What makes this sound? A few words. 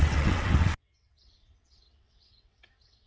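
birds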